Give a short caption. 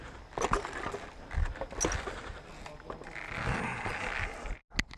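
Scattered knocks and rustling as feet step across the wooden rungs of a rope bridge, its ropes and the climber's harness shifting.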